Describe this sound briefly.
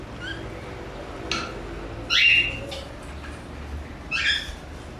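Budgerigars calling.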